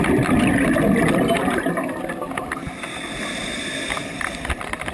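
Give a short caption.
Scuba regulator breathing heard through a camera's waterproof housing.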